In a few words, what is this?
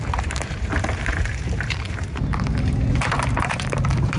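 car tyre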